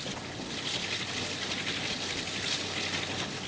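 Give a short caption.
Steady running noise of a train hauled by Class 35 Hymek diesel-hydraulic locomotive D7076: a constant rush of wind and wheel noise at an open window.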